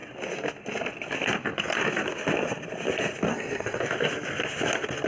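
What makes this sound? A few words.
paper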